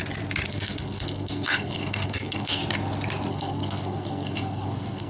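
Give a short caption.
Metal knife blade shaving a bar of dry, crisp soap with a green painted, varnished coat: irregular crisp crackles and scraping as the flakes snap off.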